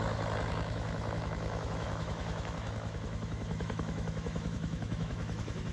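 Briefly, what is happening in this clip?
Bell UH-1 Huey helicopter running, its two-blade main rotor beating at a steady rapid rate over the turbine as it flies low past and settles to a hover just above the runway.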